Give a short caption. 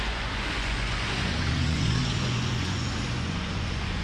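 Hot oil sizzling steadily in a large wok as battered durian and champedak pieces deep-fry.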